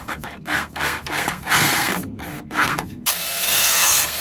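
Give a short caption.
A hand bow saw cutting through a wooden axe handle in quick, even back-and-forth strokes.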